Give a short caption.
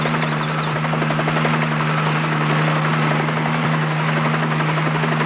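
A light helicopter's engine and rotor running steadily.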